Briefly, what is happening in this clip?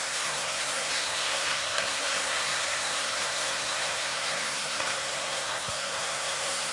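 A few knocks of cookware.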